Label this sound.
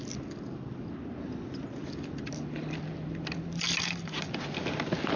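kayak gear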